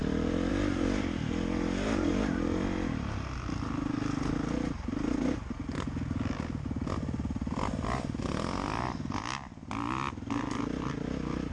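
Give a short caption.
Dirt bike engine being ridden off-road.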